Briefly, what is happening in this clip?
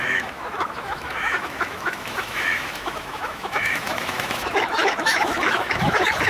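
A flock of mallard ducks quacking, many short calls in quick succession.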